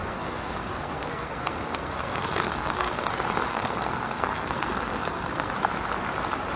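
Hot water poured from a small camping kettle into a foil freeze-dried meal pouch: a soft, steady trickle starting about two seconds in. Light drizzle patters underneath, with a few small ticks.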